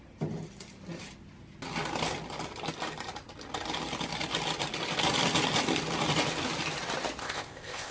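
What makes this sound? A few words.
parchment paper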